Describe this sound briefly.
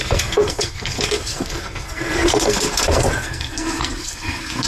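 Cavers scrambling through wet cave mud: irregular scuffs, squelches and knocks of boots and gear on a muddy slope.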